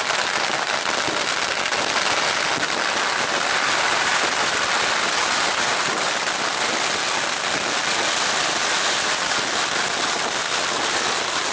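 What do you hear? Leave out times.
Strings of firecrackers going off. A few separate bursts come first.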